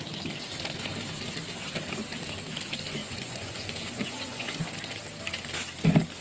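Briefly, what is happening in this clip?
Tap water splashes steadily onto macaroni in a plastic colander, rinsing the pasta.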